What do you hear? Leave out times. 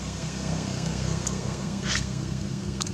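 Low, steady rumbling noise.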